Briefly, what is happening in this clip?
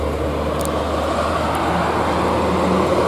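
Diesel engine of a rock-loaded Hino 500 dump truck pulling up a steep grade.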